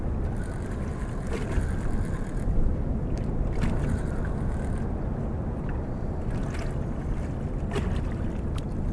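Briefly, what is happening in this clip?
Wind and water lapping against a small open boat's hull, with recurring spells of a fishing reel being cranked and scattered sharp clicks as a hooked fish is played in.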